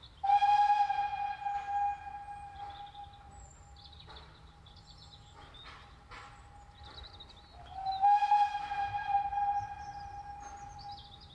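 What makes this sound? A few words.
steam whistle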